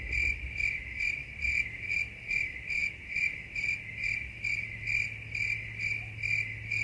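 A cricket chirping steadily and evenly, about two chirps a second, starting abruptly just after the start.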